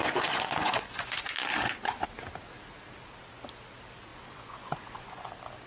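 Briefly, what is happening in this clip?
Water poured from a plastic bottle into a foil-lined drink pouch.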